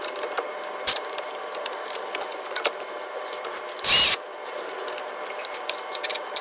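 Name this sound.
cordless ratchet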